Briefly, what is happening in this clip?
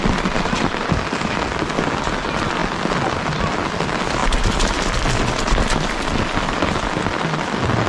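Heavy rain falling steadily, a dense even hiss of drops.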